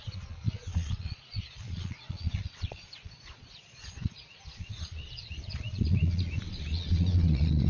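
Small birds chirping in many quick, high calls, over gusts of wind buffeting the microphone; the wind rumble grows much stronger in the last couple of seconds and becomes the loudest sound.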